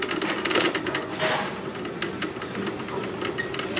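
Shopping cart rattling as it is pushed along a store floor: an irregular run of clicks and clatter over a steady rumble, with a short burst of hiss about one and a half seconds in.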